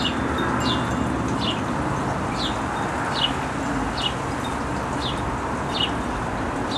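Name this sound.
bird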